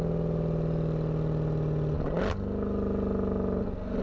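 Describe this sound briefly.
2014 Mercedes C63 AMG's 6.2-litre V8 through an exhaust with the secondary cats and resonators deleted, pulling hard with its pitch climbing, cut short by several brief dips as the throttle lifts or a gear changes. Later it settles to a steady drone.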